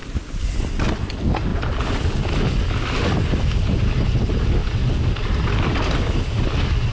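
Wind rushing over a bike-mounted camera's microphone, with tyre noise from a mountain bike riding fast down a dirt trail. A couple of short knocks come about half a second in as the bike goes over bumps.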